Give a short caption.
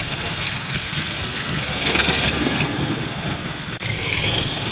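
Wood lathe motor running with a steady hum while a long-handled gouge cuts the spinning wooden vase. The cuts come and go in repeated passes, each a rush of scraping shaving noise over the hum.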